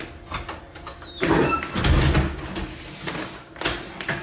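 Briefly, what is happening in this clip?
Handling noise from a phone being carried around a room: irregular rustles and scrapes.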